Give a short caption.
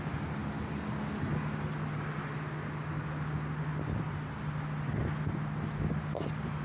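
Steady road traffic noise with a constant low hum underneath.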